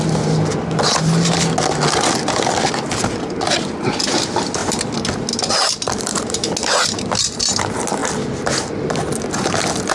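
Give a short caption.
Foil wrapping and plastic shrink wrap of a trading card box crinkling and tearing as they are ripped open and crumpled, with irregular sharp crackles and the clicks and scrapes of cardboard being handled.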